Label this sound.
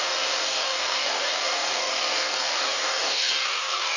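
hair dryer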